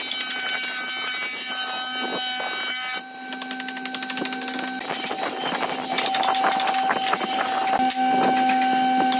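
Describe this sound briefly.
Wooden boards and slats being handled, knocked and slid into place by hand, with many short knocks and scrapes of wood on wood. A steady mechanical hum runs underneath throughout.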